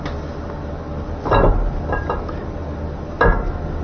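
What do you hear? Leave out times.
Steel roller camshaft clinking against the cam bearings and block as it is slid into the engine: two sharp ringing metal clinks, with a few lighter clicks between and after.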